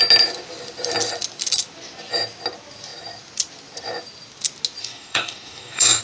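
Steel pestle knocking and scraping inside a steel mortar of crushed garlic and green chilli, with scattered short metallic clinks that ring briefly. The loudest knock comes near the end.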